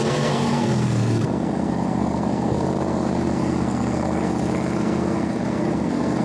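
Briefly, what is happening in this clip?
Off-road race engines at full throttle.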